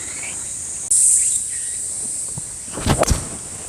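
Insects buzzing in a steady, high-pitched drone, with a loud swell about a second in. A couple of short sharp clicks come about three seconds in.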